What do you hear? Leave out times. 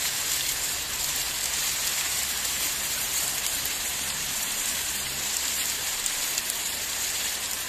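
Liver and red peppers frying in a wide black steel pan (sadj) over a wood fire: a steady sizzling hiss with a few single sharp pops.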